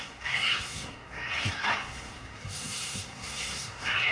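Domestic cat meowing several times, short high-pitched meows that rise and fall in pitch, with a longer one near the end: eager begging for an opened can of wet food.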